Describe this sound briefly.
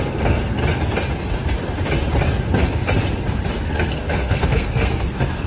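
Freight train wagons rolling past close by: a steady rumble of steel wheels on the rails, with a continuous run of clicks as the wheels pass over rail joints.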